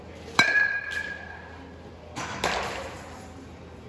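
A baseball bat striking a ball off a batting tee: one sharp hit with a ringing tone that hangs for about a second and a half. About two seconds later comes a second, duller impact.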